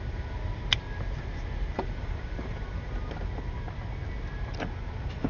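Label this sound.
plastic trim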